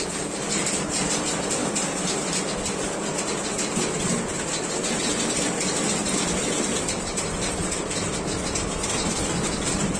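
Manual typewriters clattering as several typists type at once: a dense, continuous run of key strikes.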